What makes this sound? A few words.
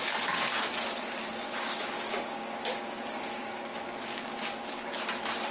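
plastic bag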